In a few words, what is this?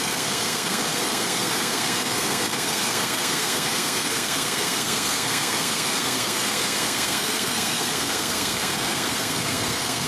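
noise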